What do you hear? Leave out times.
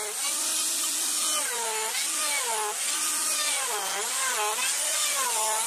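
Handheld electric router cutting a curved profile along the edge of a teak door panel, its motor whine dipping and rising in pitch as the bit bites into the wood.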